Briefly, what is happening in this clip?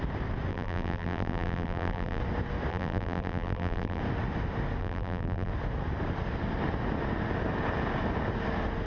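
Heavy wind rush over a helmet-mounted camera at highway speed, with a sport motorcycle's engine running at steady revs underneath.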